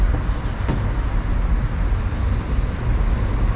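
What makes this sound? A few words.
vehicle engine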